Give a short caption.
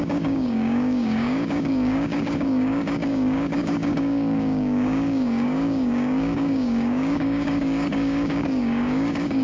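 Turbocharged LS V8 held at high revs through a long burnout.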